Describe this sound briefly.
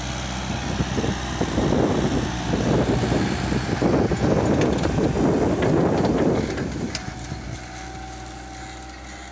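Claas Celtis 456 RC tractor's diesel engine working under load pulling a mounted plough through stubble, with irregular bursts of rushing noise. It gets louder as the tractor comes close.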